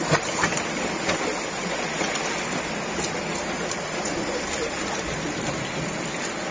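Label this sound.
water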